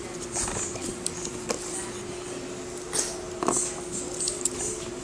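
Light handling sounds of a plastic Kinder Joy cup and toy being moved on a table: scattered soft clicks and rustles, one sharper tap near the end, over a steady hum.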